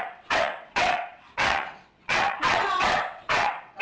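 A shar-pei barking over and over at its owner as she scolds it: about eight sharp barks, roughly two a second, with a brief pause near the middle.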